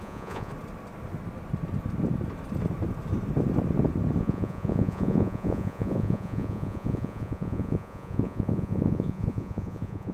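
Ford Bronco Raptor driving along a sandy dirt trail: a low, uneven rumble from the engine, tyres and bumps in the track, getting louder about two seconds in.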